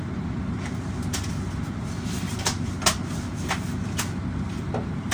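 Steady low rumble heard from inside a railway carriage, with irregular sharp clicks and knocks as a freight train's wagons roll past on another track. The loudest knock comes about a third of the way in.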